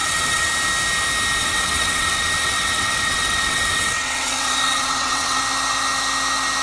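Handheld hot-air blower running steadily: a high motor whine over a loud rush of air, with a lower hum joining about two-thirds of the way through. It is heat-setting the fresh paint on a crankbait.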